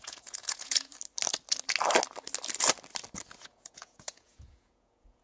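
Wrapper of a trading-card pack being torn open and crinkled: a dense run of crackling and tearing for about three and a half seconds, then a few light ticks before it goes quiet.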